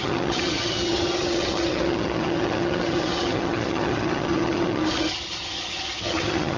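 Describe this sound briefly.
Cylinder stave saw, a drum-shaped barrel saw, cutting curved staves from a spruce block. A continuous loud sawing rasp runs over a steady machine hum.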